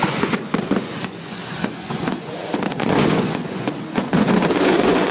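Fireworks display: a rapid string of bangs and crackles, densest about three seconds in and again in the last second and a half.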